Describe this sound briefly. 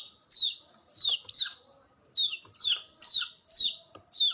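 Red junglefowl chick's distress peeps.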